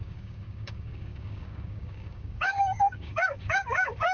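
Dog barking and yelping at a moving windshield wiper: a quick run of short, high calls that bend up and down in pitch, starting a little past halfway, over a steady low rumble inside the car.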